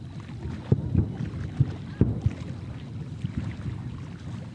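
Fireworks bursting: a run of irregular low booms over a steady rumble.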